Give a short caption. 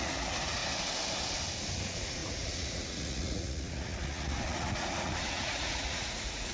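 Small waves breaking and washing up the sand at the water's edge, swelling and easing as each one comes in, with wind rumbling on the microphone.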